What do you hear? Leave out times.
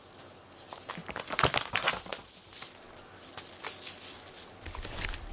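A Japanese-made string cat teaser with a crinkly filling inside the cord, being swished and dragged over foam floor mats, giving rustling, crinkling swishes in irregular bursts.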